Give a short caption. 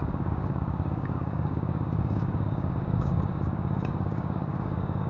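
Strong wind buffeting an action camera's microphone, giving a steady low rumble. A few faint sharp knocks of rackets striking a tennis ball come through it.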